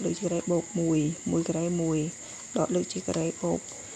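A person talking in Khmer in short phrases while working through a calculation, over a steady high-pitched drone in the background.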